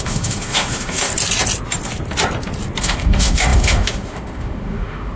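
A bunch of keys jangling and clicking in a door lock, a rapid run of sharp metallic jingles for about four seconds. There is a low thump about three and a half seconds in, and then it settles.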